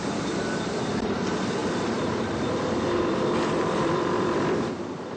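Steady street traffic noise as a car moves slowly past, with a faint engine hum; it drops off briefly about four and a half seconds in.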